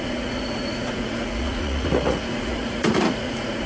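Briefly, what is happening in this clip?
A pot of soup simmering on a lit gas burner under a steady kitchen hum.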